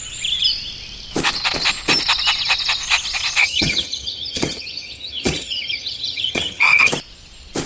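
Frogs croaking in short, clicky croaks over a steady high chirring, with one louder call about seven seconds in.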